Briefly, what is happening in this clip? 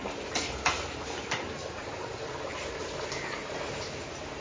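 Chicken masala gravy bubbling at a steady boil in a steel pot over a wood fire.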